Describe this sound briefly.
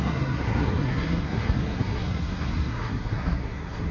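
Steady airflow of paraglider flight buffeting the action camera's microphone: a loud, continuous low rumble.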